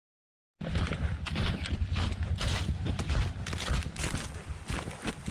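Footsteps crunching through dry fallen leaves on a woodland path, starting about half a second in after dead silence.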